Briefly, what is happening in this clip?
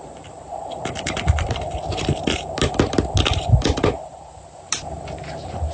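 A thin metal tool scraping and picking pressed eyeshadow out of a makeup palette.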